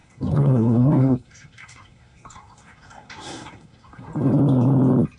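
Chihuahua snoring in its sleep: two snores, each about a second long and about four seconds apart, with a fainter sound between them.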